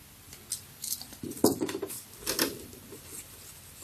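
Handling noises at a craft table: a few faint ticks, then two short bursts of rustling and clicking, the first about a second and a half in the loudest, as the lighter and satin ribbons are handled.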